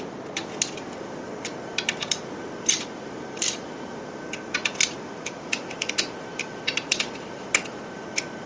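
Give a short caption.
Scattered metal clicks and taps of hand tools, bolts and parts as reed blocks and rubber intake manifolds are bolted to a two-stroke motorcycle cylinder.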